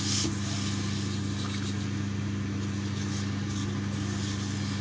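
A steady low hum, with a brief rustle of gloved hands in wet hair near the start.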